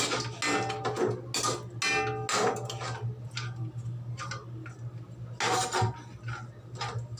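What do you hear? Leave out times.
Metal spoon and spatula knocking and scraping against a metal wok as chicken wings are stirred, each strike ringing briefly.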